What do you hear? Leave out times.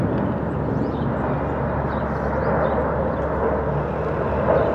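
Single-engine F-16 fighter jet flying past, its jet engine noise rumbling loudly.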